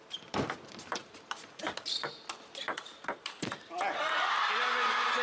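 Table tennis rally: a rapid, irregular string of sharp clicks as the plastic ball strikes rackets and table, about four seconds long. Then the arena crowd breaks into cheering and shouting as the match point is won.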